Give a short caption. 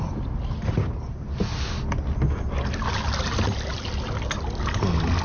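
Mercury 15 hp outboard motor being tilted up on its transom bracket: several sharp knocks and clunks from the mount, with water splashing and trickling off the motor's leg as it comes out of the water.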